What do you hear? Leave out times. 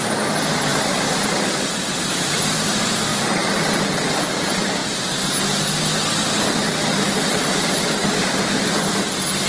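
Tractor-driven wood chipper running and chipping logs, a steady loud roar with a high whine that dips briefly now and then as the wood is taken in.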